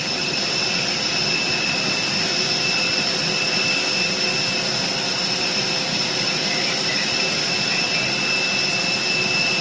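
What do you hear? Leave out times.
Steady whine and rush of a parked jet airliner's turbine, with high-pitched whining tones over an even roar that doesn't change.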